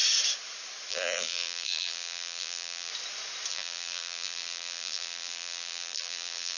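Small handling noises from metal feeding tweezers and a plastic tub: a short hiss, a dull knock about a second in, then a sharp click, the loudest sound, and a few faint ticks near the end.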